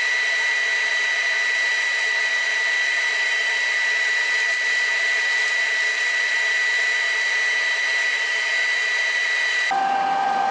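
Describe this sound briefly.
Wood lathe running with a turning tool cutting the spinning elm disc.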